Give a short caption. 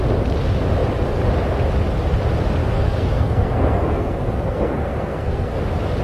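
Steady low rumble and rushing noise of an erupting volcano and its lava flow, with wind buffeting the microphone.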